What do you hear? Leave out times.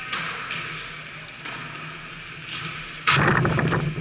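A volleyball rally.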